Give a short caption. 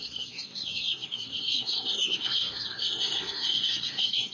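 A flock of chickens and pigeons feeding: hens clucking, wings flapping and scattered sharp clicks, under a steady high-pitched chirring.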